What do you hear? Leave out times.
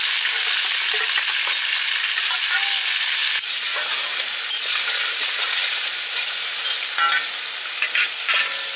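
Crab frying with browned onions in hot oil in a kadai while being stirred.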